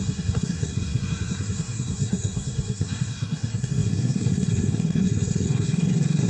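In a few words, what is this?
motorcycle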